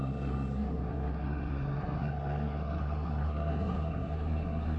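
Outboard motor running steadily, pushing a small boat along at cruising speed.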